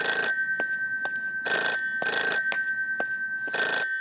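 Telephone ringing in a double-ring cadence: two pairs of short rings, then a third ring that cuts off abruptly as the call is answered.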